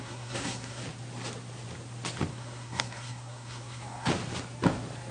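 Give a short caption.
Scattered thumps and rustling from a small child flailing and hitting about on a bed.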